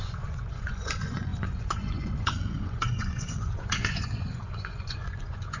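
Close-up eating sounds of people eating rice and curry by hand: wet mouth clicks and smacks of chewing, coming irregularly, over a steady low hum.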